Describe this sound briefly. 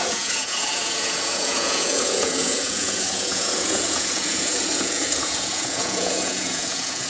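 Old Bachmann PCC motor and gear drive of a 00-scale model tram running along the layout track: a steady mechanical running noise.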